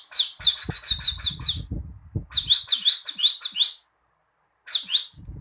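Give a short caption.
A man imitating the call of a ciblek (bar-winged prinia) by whistling with his mouth.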